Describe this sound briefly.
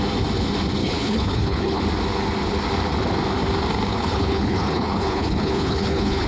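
Helicopter hovering close by: a steady rotor and turbine noise with a thin, high, unchanging whine over it.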